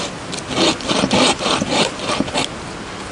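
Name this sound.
saw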